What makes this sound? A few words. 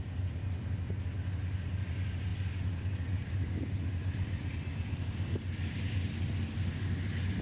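train horn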